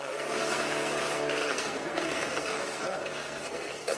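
Hollow-body electric guitar bowed with a violin bow: sustained, droning bowed notes over a steady low note, with a rough, scratchy edge.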